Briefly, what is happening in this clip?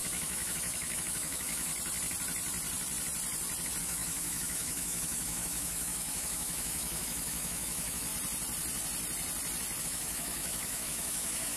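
Steady machinery drone: a diesel engine's low hum beneath a broad rushing hiss from a conveyor loader pouring coal into a barge.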